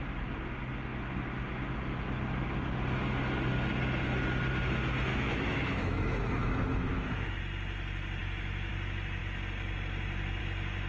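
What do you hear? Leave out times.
Claas Arion 550 tractor's four-cylinder diesel engine running under load while ploughing.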